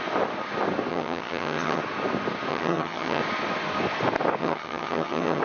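Distant jet engines of a Boeing 747-400 moving along the runway: a steady wash of engine noise with a faint whine, broken by gusts of wind on the microphone.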